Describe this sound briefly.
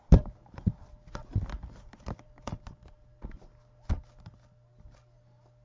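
Handling noise from a handheld camera being moved about: a series of sharp knocks and bumps at uneven intervals.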